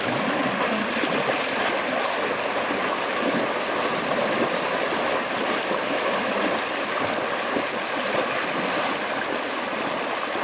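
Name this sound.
stream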